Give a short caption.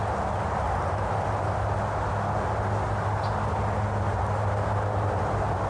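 Large honeybee swarm buzzing steadily around a hive box as it settles in, a dense, even hum.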